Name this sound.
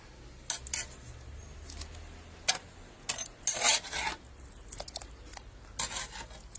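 pot and spoon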